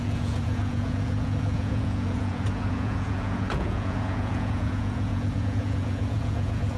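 A tuned 600 bhp Nissan GT-R's twin-turbo V6 idling steadily, with one sharp knock about three and a half seconds in.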